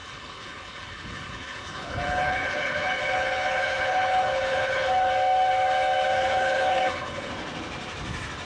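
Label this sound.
steam whistle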